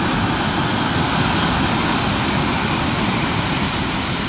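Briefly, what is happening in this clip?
Sea waves breaking on rocks and washing up a sandy beach.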